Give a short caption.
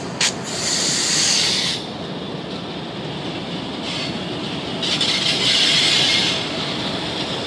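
CSX freight train led by EMD SD40-2 diesel-electric locomotives with two-stroke 16-cylinder engines passing close by, the engines running and the wheels rumbling on the rails.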